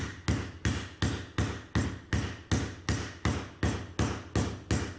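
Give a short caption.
A mallet knocking a wooden bowl blank down into a Baltic birch plywood fixture on a CNC router bed.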